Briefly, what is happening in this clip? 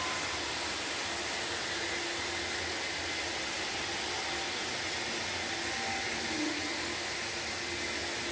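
A floor grinding machine fitted with sanding pads runs steadily, sanding down bubbles in the first coat of an epoxy floor. It gives a loud, even hiss with a faint hum.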